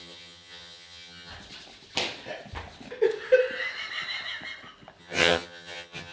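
Two men laughing hard in short fits of wheezing, squeaky laughter and gasps, with quiet pauses in between.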